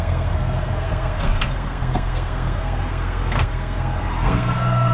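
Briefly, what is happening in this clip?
Case MX135 tractor's six-cylinder diesel engine heard from inside the cab, running steadily at low revs with a few clicks and short high beeps.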